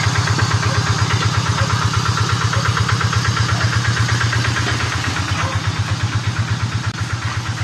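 A small engine idling with a steady, even throb of about eight beats a second, slowly getting fainter over the last few seconds.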